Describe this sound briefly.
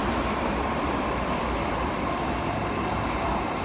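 81-722.1 'Yubileyny' metro train pulling into the station along the platform.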